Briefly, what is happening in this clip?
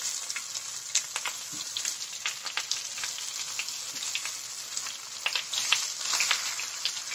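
Marinated raw banana slices frying in hot oil in a nonstick pan, sizzling steadily with frequent crackling pops.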